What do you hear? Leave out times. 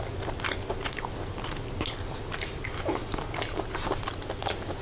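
Close-miked chewing of stir-fried black bean noodles, with many small wet clicks and mouth smacks throughout and a few longer slurping sounds as mouthfuls are pulled in.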